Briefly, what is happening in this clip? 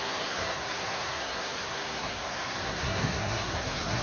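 Heavy rain falling steadily.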